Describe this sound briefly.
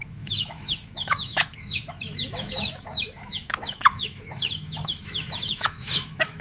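Aseel chick peeping.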